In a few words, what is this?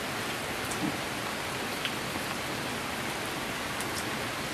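rain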